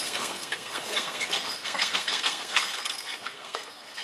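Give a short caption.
A large log dragging behind a horse-drawn logging arch, its trailing end scraping and crackling over frozen dirt, leaves and snow with many small knocks.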